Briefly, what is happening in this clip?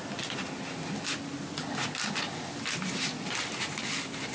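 Folded paper pieces rustling and crinkling as they are handled, fitted together and pressed flat on a table, with many irregular small clicks and taps.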